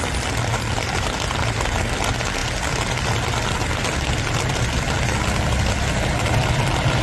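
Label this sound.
rain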